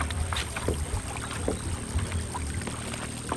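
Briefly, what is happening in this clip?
Small waves lapping and knocking against a plastic sit-on-top kayak hull over a steady low rumble.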